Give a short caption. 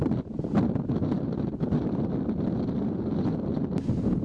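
Strong wind buffeting the microphone in loud, gusty rumbles, with brief lulls.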